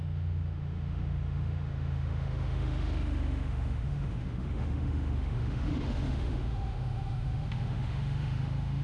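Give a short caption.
Side-by-side UTV engine running steadily as it drives along a rocky dirt trail, with tyre and chassis rumble over the rough ground.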